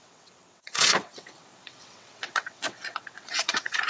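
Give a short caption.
A cleaver chopping onion and garlic on a wooden cutting board.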